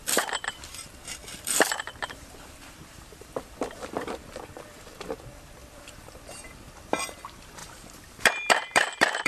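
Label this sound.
water pouring, chopping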